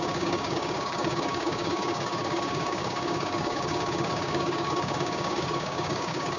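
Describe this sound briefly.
Computerized home embroidery machine stitching out a design, its needle mechanism running steadily and evenly.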